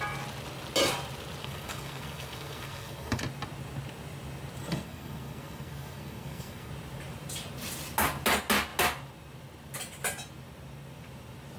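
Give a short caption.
Cookware clanking: a metal bowl rings against the pan as the okra is tipped in, and the glass lid goes on the pot.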